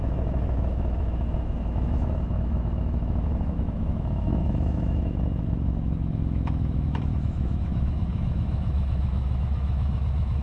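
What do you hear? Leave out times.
Yamaha Bolt's air-cooled V-twin engine running as the motorcycle cruises.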